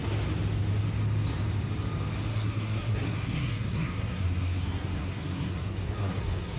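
Steady low hum of an Alsthom diesel-electric locomotive idling while the train stands in the station. Two short, high, falling chirps come about halfway through.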